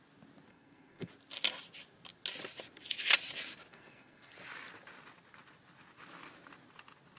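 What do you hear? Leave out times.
Printed paper sheets being handled, rustling and crinkling in irregular bursts.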